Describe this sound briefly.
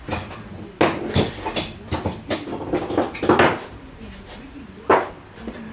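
Metal hand tools clinking and clanking.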